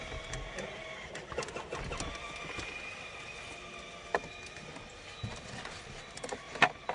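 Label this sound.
plastic trim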